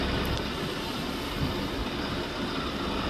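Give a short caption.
Steady low rumbling background noise with no distinct events, in keeping with a roadside pull-over with traffic about.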